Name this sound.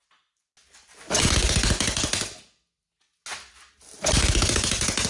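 engine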